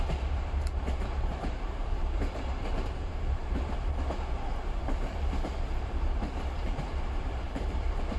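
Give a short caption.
Steady rumble and rattle of a moving vehicle, with a strong low drone and irregular clicks and knocks throughout.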